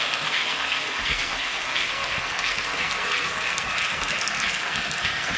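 TT-scale model steam locomotive and coaches running along layout track: a steady, even rattle and hiss of the wheels on the rails.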